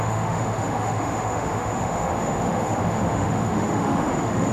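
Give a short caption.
Steady outdoor night ambience: a constant high-pitched tone over a wash of distant noise.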